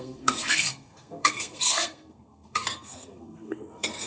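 Metal spoon scraping the inside of a stainless-steel kadai as the last pieces of fried chicken and potato are scooped out: about five short scrapes, roughly a second apart.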